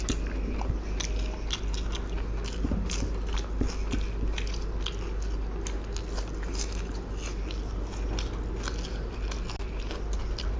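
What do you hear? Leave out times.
Two people chewing mouthfuls of mutton biryani eaten by hand, with many small wet clicks from their mouths and fingers over a low steady hum.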